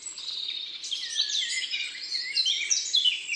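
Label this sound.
songbirds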